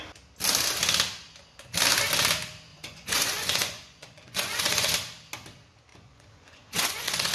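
Impact wrench running lug nuts tight on a truck's front wheel, in five short rattling bursts of under a second each, the last after a longer pause.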